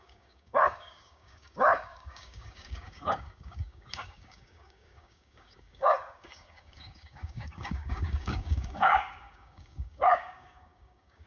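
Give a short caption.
Dog barking in rough play between a whippet and a German shepherd: short single barks at irregular intervals, a dozen or so in all.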